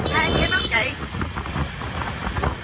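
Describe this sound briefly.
Motorbike riding along a road: steady engine hum and road noise mixed with wind on the microphone.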